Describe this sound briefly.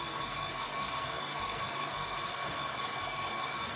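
Electric stand mixer motor driving a pasta-roller attachment.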